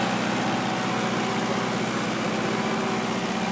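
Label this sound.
tractor engine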